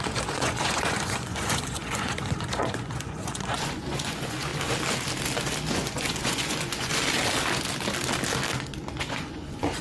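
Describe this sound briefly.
Plastic parcel packaging (a poly mailer bag and an air-cushion wrap) crinkling and rustling as it is handled and opened by hand, with some tearing and irregular sharp crackles.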